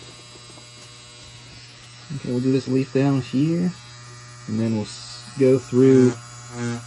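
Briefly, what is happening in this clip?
Tattoo machine buzzing as the needle is worked in a pendulum shading motion.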